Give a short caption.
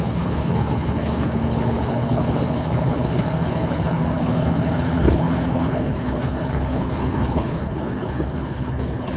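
Detroit Diesel Series 60 diesel engine of a 2002 MCI D4000 coach, heard from inside the cabin at the rear of the bus, running under load.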